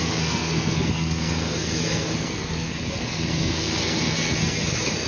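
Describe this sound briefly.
Small waves breaking and washing up over a pebble beach, with wind on the microphone. A steady low motorboat engine hum comes and goes underneath.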